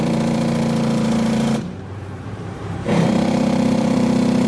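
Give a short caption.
Heavy truck's diesel engine heard from inside the cab, pulling loudly under load.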